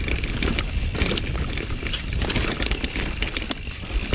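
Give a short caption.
Rocky Mountain Slayer mountain bike ridden fast down dirt singletrack: tyres rolling on dirt, the chain and frame rattling with many sharp clacks over bumps, and wind rushing on the GoPro's microphone.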